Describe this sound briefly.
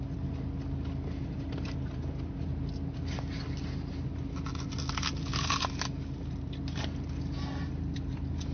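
Raw white onion crunching as it is bitten and chewed.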